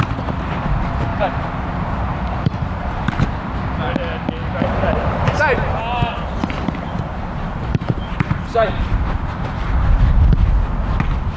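Football goalkeeping drill: a footballer's ball being struck and saved, heard as sharp, separate thuds of ball on boot, gloves and artificial turf at irregular intervals. Short shouted calls come in between the thuds.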